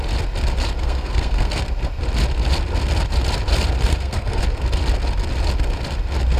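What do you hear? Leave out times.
Piaggio MP3 500 scooter on the move: engine and road noise under heavy wind buffeting on the microphone.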